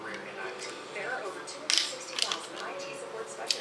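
A few light clicks and taps of drink containers handled on a table, including a plastic lemonade bottle being uncapped, under faint background talk.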